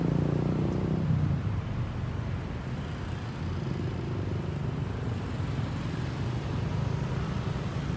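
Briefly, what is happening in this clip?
Busy city road traffic.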